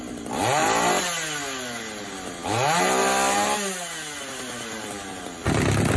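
Pioneer P41 66cc two-stroke chainsaw idling and blipped up to high revs and back down twice, then run loud and steady near the end. Its carburettor's high-speed jet has just been turned out a quarter turn because the saw ran lean and bogged at full throttle, and it now sounds better.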